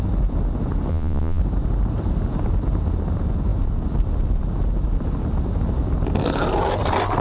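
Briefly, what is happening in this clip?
Steady low rumble of a car's engine and tyres heard from inside the cabin while driving slowly through town streets.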